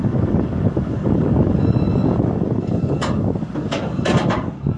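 Komatsu crawler excavator's diesel engine running under load as the machine tracks up onto a lowbed trailer, its steel tracks grinding over the deck. A few short, sharp noises stand out about three to four and a half seconds in.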